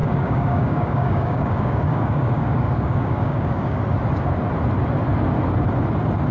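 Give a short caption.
Jet engine noise from a Boeing 787-9, twin GEnx-1B turbofans, moving on the runway and spooling up for takeoff. It is a steady rumble that grows gradually louder.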